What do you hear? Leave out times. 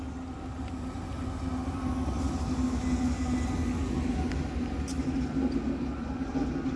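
GE AC44i diesel-electric freight locomotives approaching and passing.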